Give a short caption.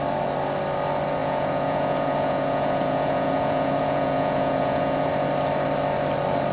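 Alesis LX-20 ADAT recorder's tape transport rewinding its S-VHS tape at speed: a steady mechanical whir with a thin high whine above it.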